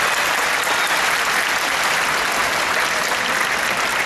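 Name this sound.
crowd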